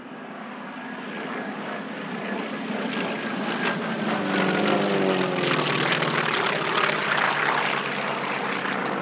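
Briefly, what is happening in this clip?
Two North American T-28 Trojans' radial engines and propellers droning past in formation.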